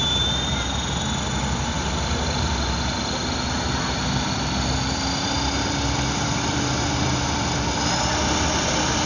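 Align T-Rex 500 electric RC helicopter spooling up on the ground: the brushless motor and drive gears whine, climbing slowly in pitch, over the whirring hiss of the spinning rotor blades.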